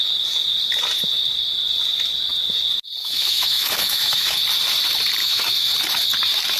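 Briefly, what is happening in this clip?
Forest insects making a steady high buzz, with crunching footsteps on dry leaf litter.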